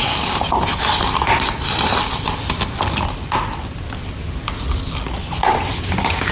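Wooden craft stick scraping thick acrylic paint out of a plastic cup, quiet scrapes with small sharp clicks of wood against plastic.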